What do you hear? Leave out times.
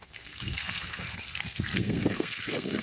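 Water poured from a pot splashing over a whole plucked chicken on a wooden stump while hands rub it clean.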